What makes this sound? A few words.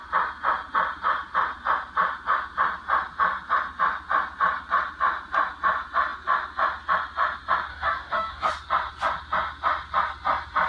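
model train sound decoder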